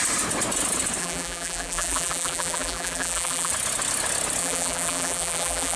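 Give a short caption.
Maule MX-7 180C's four-cylinder Lycoming engine running just after start-up, its propeller turning, heard from outside the plane.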